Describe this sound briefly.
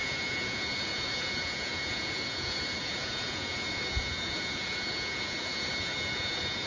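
Jet airliner engines running at high power.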